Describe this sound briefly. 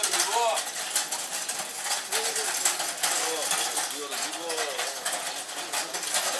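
Street ambience in a busy shopping lane: indistinct voices of passers-by over a continuous clatter of small clicks and knocks.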